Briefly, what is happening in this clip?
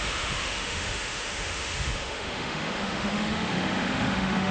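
Torrential rain pouring down steadily during a thunderstorm.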